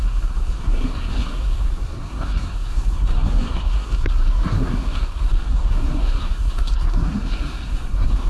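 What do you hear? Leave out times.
Kayak paddle strokes swishing and dripping in calm water over a steady low rumble.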